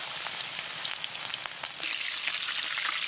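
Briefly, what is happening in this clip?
Batter-coated chicken intestine deep-frying in hot oil in an aluminium wok: a loud, steady sizzle that breaks out suddenly as the piece goes into the oil.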